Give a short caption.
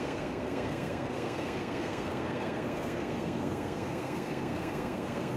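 Bombardier R142 subway car running through a tight curve, heard from inside the car: a steady rumble of wheels on rail.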